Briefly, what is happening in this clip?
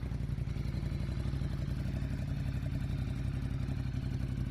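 2017 Ducati Monster 821's L-twin engine idling steadily through an aftermarket Exan exhaust.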